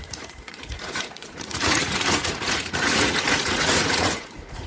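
Clear plastic bag crinkling as hands handle the welding cables packed inside it. It is busiest in the middle and dies away a little after four seconds in.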